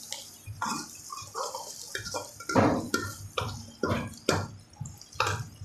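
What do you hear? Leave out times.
Sliced onions and capsicum sizzling in hot oil in a wok, with a metal ladle scraping and knocking against the pan as they are stirred.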